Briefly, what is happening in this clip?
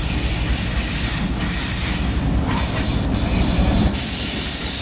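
Norfolk Southern diesel freight locomotive passing close by with its engine rumbling.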